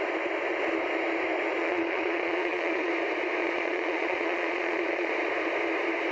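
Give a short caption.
A Maxon SM-4150 VHF FM mobile radio's speaker giving a loud, steady receiver hiss with the squelch open and no station coming through, while it monitors MURS channel 4 for distant mobiles. The hiss has a narrow, tinny radio-speaker quality.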